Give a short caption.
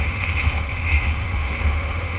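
Motorcycle ridden at steady speed on a gravel road: the engine runs under heavy wind buffeting on the microphone, with a rushing noise that rises and falls.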